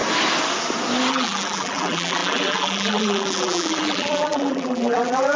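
Passing road traffic played back about four times too fast, so the car engines become high-pitched whines gliding up and down over a hiss of tyres. Near the end a car's whine climbs steadily, the loudest moment.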